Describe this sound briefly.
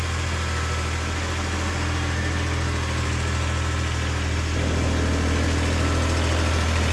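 Kubota BX1850 compact tractor's three-cylinder diesel engine running steadily.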